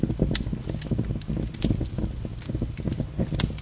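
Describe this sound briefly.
Wood logs burning in a fireplace: a steady low rumble of flames with frequent sharp crackles and small pops.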